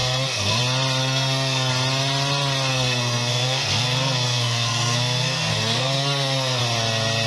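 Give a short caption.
A large two-stroke gas chainsaw cutting through a mahogany log under load, its engine pitch sagging and recovering as the chain bites.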